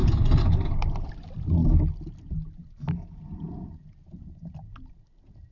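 A small fishing boat's engine running steadily, then dying down about a second in. After that comes a low rumble from the water and hull, with a few faint clicks and knocks.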